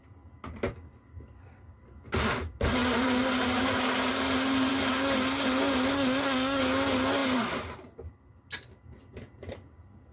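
Small personal bullet-style blender running for about five seconds, blending peeled melon, its hum wavering a little near the end. Before it starts there are clicks and a knock as the cup is seated on the base, and a few clicks after it stops as the cup is handled.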